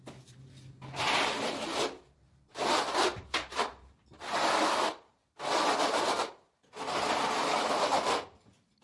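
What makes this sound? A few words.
trowel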